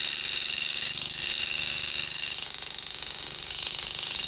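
GraverMax pneumatic hammer handpiece running in very rapid, even strokes, hammering the metal walls of a channel setting down over a diamond to lock the stone tight.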